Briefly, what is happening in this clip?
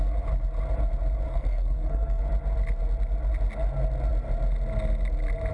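BMW's engine heard from inside the cabin, driven hard on track, its revs climbing and falling again several times with gear changes over a steady low road rumble.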